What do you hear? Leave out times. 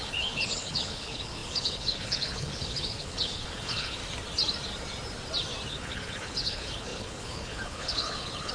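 Outdoor ambience with many short, high bird chirps.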